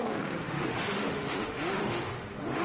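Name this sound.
motocross bike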